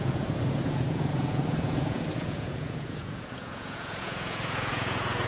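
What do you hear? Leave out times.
Steady low hum of a motor vehicle engine running nearby.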